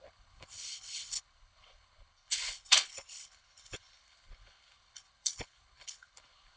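Paper rustling in two short bursts as it is handled, then a sharp tap about two and a half seconds in, followed by a few light clicks of small objects being picked up and moved.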